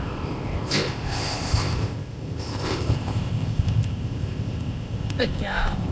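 Electric motor of a radio-controlled flying wing running on a 4S battery, its whine falling away in pitch as it comes in low to land, followed by two short rushes of noise about a second and about two and a half seconds in.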